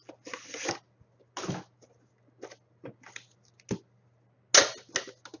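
Sports card box and its packaging being opened and handled by hand: a string of short, separate rustling and cracking noises, the loudest and sharpest a little before the end.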